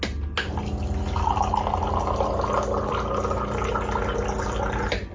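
Electric pump on a five-gallon water bottle running with a low hum while water streams from its spout into a drinking glass. The pour starts about half a second in and cuts off shortly before the end.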